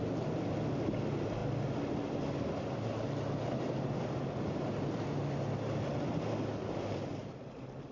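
Triple outboard motors of a center-console boat running hard through rough inlet chop, a steady engine drone under the rush and splash of spray and waves, with wind on the microphone. The sound drops to a quieter, more distant engine and water noise near the end.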